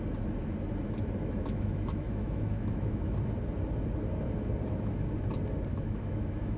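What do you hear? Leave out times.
Car driving on a rough dirt road: a steady low rumble of engine and tyres, with scattered short clicks and knocks from the bumpy road surface.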